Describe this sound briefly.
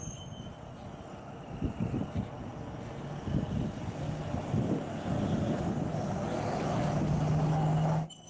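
Hi-rail truck running on the rails.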